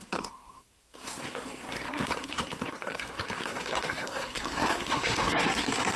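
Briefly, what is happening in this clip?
Folding wagon loaded with firewood being pulled over gravel: its wheels crunch and the frame and load rattle with many small clicks and knocks.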